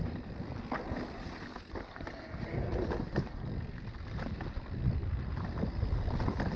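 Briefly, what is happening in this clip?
Wind rushing over the microphone and tyres rolling on a dirt trail as a mountain bike is ridden downhill, with scattered knocks and rattles from the bike over bumps.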